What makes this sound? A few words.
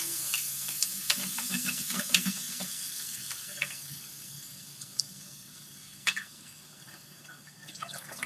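frying pan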